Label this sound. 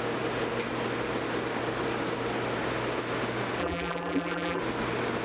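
kitchen machinery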